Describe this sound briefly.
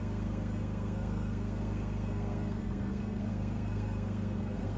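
Mini excavator's diesel engine running steadily under the operator's seat while the bucket digs. There is a constant low drone with a few faint clicks.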